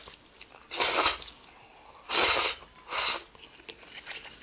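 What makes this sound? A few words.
slurping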